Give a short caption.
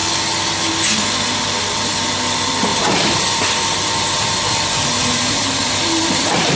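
Automatic ferrule crimping machine with a vibratory bowl feeder running: a steady low hum from the feeder.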